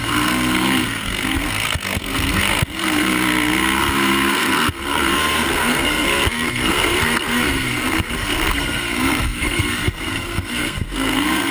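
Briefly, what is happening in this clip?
Polaris Outlaw race quad's single-cylinder four-stroke engine run hard, its revs rising and falling constantly with the throttle over whooped-out cinders. There are occasional sharp knocks from the bumps.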